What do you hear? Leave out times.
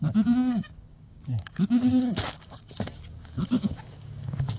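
A goat bleating while held down on its side.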